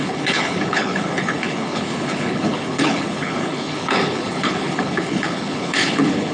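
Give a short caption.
Sharp, irregular clicks and taps of hard plastic.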